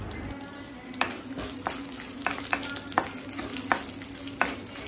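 Dry red chillies, garlic and urad dal sizzling in hot oil in a metal kadai. From about a second in, a wooden spatula stirs them, knocking and scraping against the pan about eight times at irregular intervals.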